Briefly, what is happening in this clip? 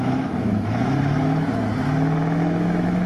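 An off-road 4x4's engine revving up hard under load.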